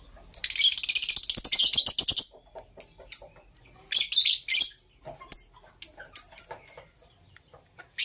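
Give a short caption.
Blue lovebirds chattering.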